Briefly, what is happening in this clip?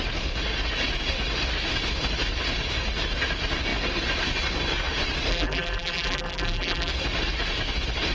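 A long freight train of empty crude-oil tank cars rolling past steadily and loudly, steel wheels running over the rails with a deep rumble.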